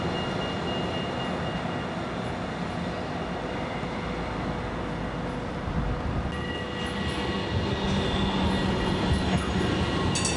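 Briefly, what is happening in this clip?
Alstom Citadis low-floor electric trams running past on grass-covered track: a steady rolling rumble with a thin electric whine.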